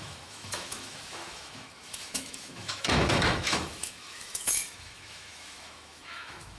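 A quick run of clicking and clinking rattles at the doorway about three seconds in, followed by one more sharp click about a second later.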